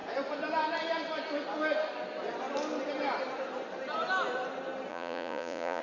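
Several voices calling out and talking indistinctly in a large, echoing hall, the overlapping chatter of ringside onlookers and corners during a boxing bout. A couple of brief sharp knocks sound about halfway and near the end.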